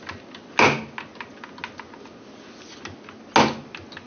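Sprayer head of a Kohler semiprofessional pull-down kitchen faucet, pulled out and let go, springing back on its coil-spring neck and knocking against the faucet and the cutting board behind it: two sharp knocks with a short ring, about three seconds apart.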